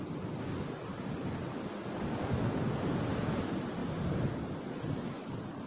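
Ocean surf breaking on a rocky shore: a steady rushing wash that swells louder for a couple of seconds in the middle, with wind on the microphone.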